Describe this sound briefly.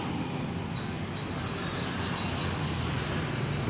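Steady road traffic noise: vehicles passing on a nearby road.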